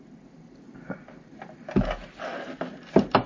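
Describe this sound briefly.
Handling noise on a workbench.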